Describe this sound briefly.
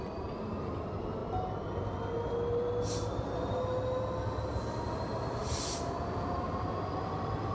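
Freight train of hopper wagons rolling past slowly, a steady rumble of wheels on rail. High wheel squeal runs over it.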